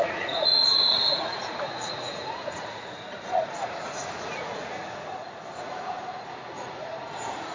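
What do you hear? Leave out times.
Wrestling tournament hall ambience: distant voices and shouts in a large echoing hall.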